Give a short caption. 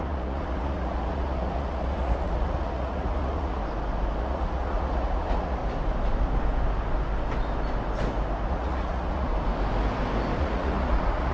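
Class 70 diesel locomotive running light and approaching, its GE PowerHaul V16 engine giving a steady deep rumble.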